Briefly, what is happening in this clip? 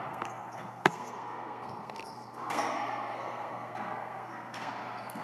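Racquetball rally: hard hits of the rubber ball off racquets and court walls, each one echoing in the enclosed court.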